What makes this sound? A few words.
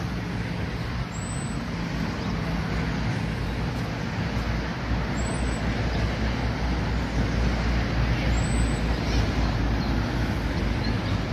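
vehicle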